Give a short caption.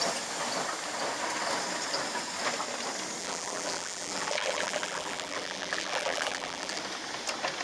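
Pannier tank steam locomotive (GWR 1366 class No. 1369) pulling away with a goods train: a loud steady hiss of steam with exhaust beats that quicken as it gets under way.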